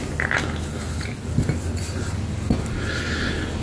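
A few faint, short clicks and taps, the sharpest about two-thirds of the way through, otherwise quiet room tone.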